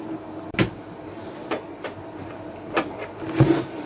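A few separate light knocks and clicks of plastic food containers being handled on a table, the heaviest knock near the end, over a faint steady hum.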